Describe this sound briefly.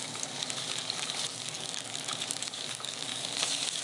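L-bone steak searing with a steady frying sizzle.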